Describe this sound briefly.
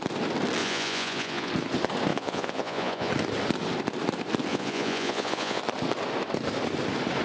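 Dense fireworks barrage: many shells bursting at once into crackling stars. Their pops and crackles run together into a continuous loud rattle, with heavier bangs here and there.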